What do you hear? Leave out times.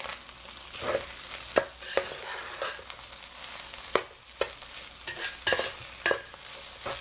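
Fried rice being stirred in an electric skillet with a spatula over a steady sizzle. The spatula scrapes and knocks against the pan in frequent, irregular clicks.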